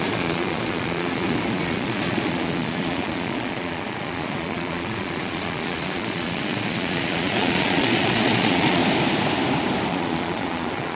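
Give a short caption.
Heavy surf on a rough sea breaking and washing up the beach: a continuous rush of white water that swells as each wave crashes.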